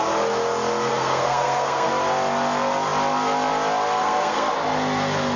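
Cammed 2014 Chevrolet Silverado 5.3 L V8, breathing through long-tube headers and a catless Y-pipe, running hard under load on a chassis dyno during a power pull. The engine note holds loud and continuous, with a shift in its low tone about four and a half seconds in.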